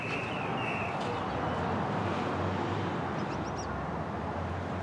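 Steady outdoor background noise with a few short high bird chirps in the first second and again about three and a half seconds in.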